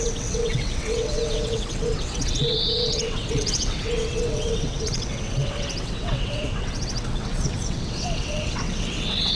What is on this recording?
Sound effects > Animals
PORTUGAL MORNING LAKE 4
BIRDSONG, NATURE